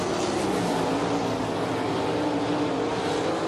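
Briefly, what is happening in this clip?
Non-winged 360 sprint cars racing on a dirt oval: several V8 engines running hard at once, their pitch rising and falling as they go down the straights and back off for the turns.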